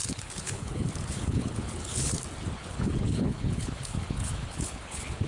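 Hoofbeats of a ridden horse moving at a gait on grass, soft irregular thuds with some rustle and tack clicks.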